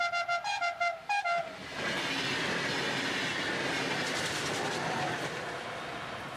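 UT-440 electric multiple unit sounding its horn in a quick run of about seven short blasts, then passing at speed with a loud rush of wheels on rail and a rhythmic clatter over rail joints, slowly fading near the end.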